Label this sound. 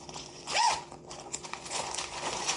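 plastic packaging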